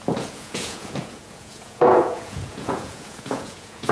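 A person moving about and handling a vinyl LP record as it is put away: footsteps and light knocks and rustles, with one sharper knock about two seconds in.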